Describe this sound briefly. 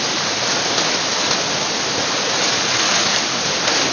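Shallow rocky stream rushing steadily over rocks, with a few brief splashes as a person wades and rinses a sack in the water.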